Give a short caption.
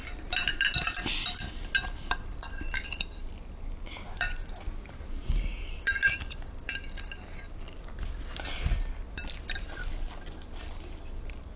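Metal forks tapping and scraping against glass bowls as rice is scooped up, in irregular clusters of sharp clinks that ring briefly, with quieter pauses between.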